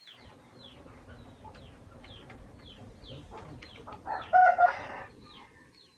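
A rooster crowing faintly, a short two-part call about four to five seconds in, over high bird chirps that repeat about twice a second.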